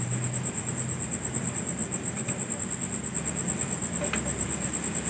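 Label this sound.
cricket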